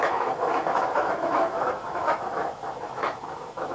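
A kitten playing at a round plastic ball-track toy: an irregular rolling, scraping rattle that starts suddenly, with a few sharp clicks.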